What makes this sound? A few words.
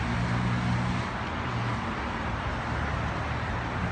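ambient noise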